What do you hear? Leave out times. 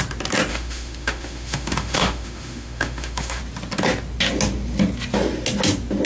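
Small neodymium magnetic balls clicking and snapping together as they are pressed into sheets and blocks and set onto a model, in irregular sharp clicks with a few louder snaps.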